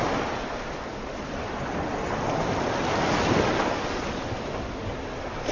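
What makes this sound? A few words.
ocean waves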